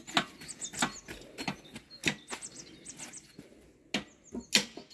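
Irregular sharp clicks and knocks, some close together, over birds chirping in the background.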